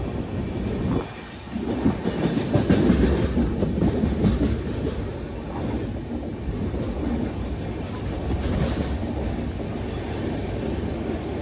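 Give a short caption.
Passenger train running along the line, heard from an open coach window and door.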